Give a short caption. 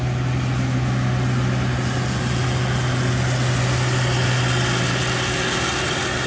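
Steady low drone of a heavy farm vehicle's engine running.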